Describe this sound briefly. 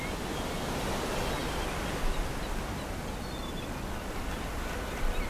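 Outdoor ambient noise with a few faint bird chirps and two louder swells.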